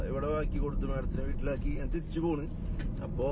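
A man talking inside a car cabin, over the car's steady low rumble.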